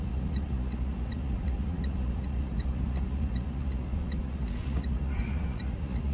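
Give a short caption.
Semi-truck's diesel engine idling, heard inside the cab as a steady low rumble.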